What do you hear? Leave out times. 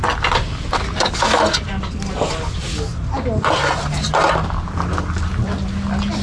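Plastic kitchenware being picked up and handled, a scatter of light clacks and knocks, over a steady low rumble and faint background voices.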